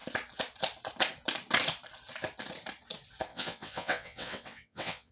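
A deck of tarot cards being shuffled by hand: a rapid run of card snaps and flicks that eases off near the end.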